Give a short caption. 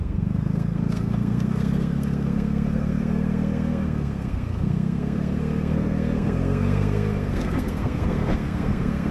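Vespa GTS 300 scooter's single-cylinder four-stroke engine heard from the rider's seat while riding. Its note rises and falls with the throttle several times as the scooter speeds up and slows.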